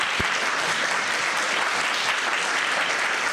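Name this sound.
applause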